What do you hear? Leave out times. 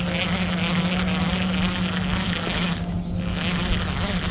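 A steady low buzzing hum that holds one pitch.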